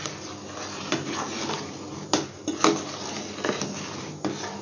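Metal ladle stirring urad dal porridge in a metal pot, clinking sharply against the pot a few times.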